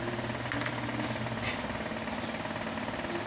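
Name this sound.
cassette deck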